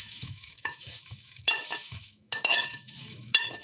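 Metal spoon scraping and knocking against a frying pan in a run of short strokes as shrimp fried in butter are scooped out, over a faint sizzle from the hot pan.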